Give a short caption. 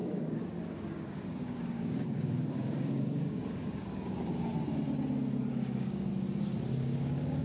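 Yamaha Drag Star 250 V-twin motorcycle with an aftermarket muffler being ridden, its engine note rising and falling several times as it accelerates and slows, inside an indoor parking garage.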